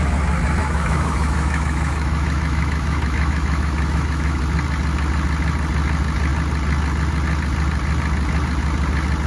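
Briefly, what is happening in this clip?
1995 GMC 3500 HD's 6.5L diesel V8 idling steadily just after a cold start, with an even pulse.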